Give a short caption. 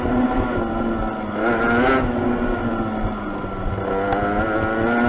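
Yamaha TZR 50's 50 cc two-stroke single-cylinder engine, heard from on board while riding, revs climbing and dropping back several times as the throttle opens and closes.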